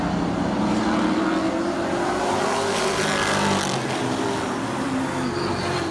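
A pack of late model stock cars racing, many engines running hard together with their pitch rising and falling. Loudest as the field passes close about a second to three and a half seconds in.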